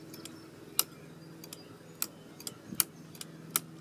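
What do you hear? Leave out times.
Antique 1870s Beckwith MKIV hand-crank sewing machine being cranked, its mechanism clicking sharply.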